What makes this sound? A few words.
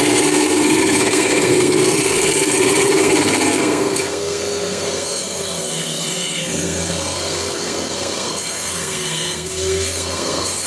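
wood lathe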